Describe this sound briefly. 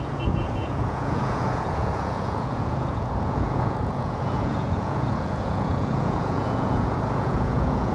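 Motorcycle running along in town traffic, heard from the rider's seat.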